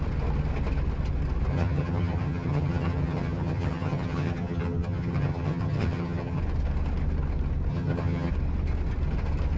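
Rain falling steadily on the roof and windshield of a delivery truck's cab, heard from inside, over the truck engine's low, steady idle.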